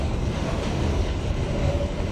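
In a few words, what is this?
subway train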